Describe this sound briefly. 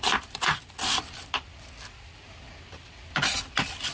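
Chef's knife slicing and julienning peeled ginger on a wooden cutting board.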